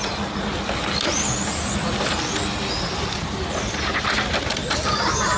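Radio-controlled touring cars' motors whining on the track, several high whines rising and falling in pitch as the cars speed up and slow down. A sharp knock comes about half a second in, and a cluster of sharp knocks comes between three and a half and four and a half seconds in.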